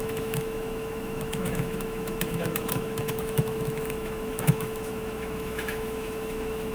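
Computer keyboard keystrokes: irregular typing clicks over a steady hum.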